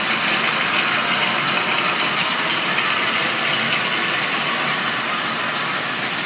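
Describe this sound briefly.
Model railway train running on the track: the locomotive's small electric motor whirring and the wagons rolling over the rails.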